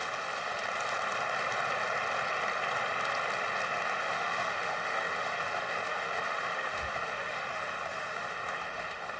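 Audience applauding, starting suddenly and easing a little near the end.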